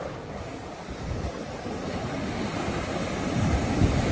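Ocean surf breaking on the beach, with wind buffeting the microphone in low rumbles that grow stronger near the end.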